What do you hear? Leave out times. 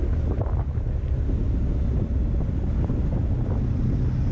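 Wind noise on a motorcycle-mounted camera's microphone at riding speed, a steady loud rush with the motorcycle's engine running underneath.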